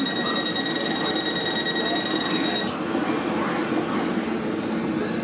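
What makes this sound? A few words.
electric train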